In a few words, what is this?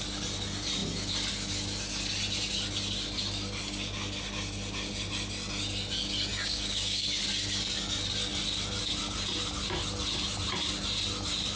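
knife sharpening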